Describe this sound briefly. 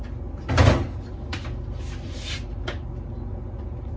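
Kitchen handling sounds over a steady low hum: a few light knocks and clicks.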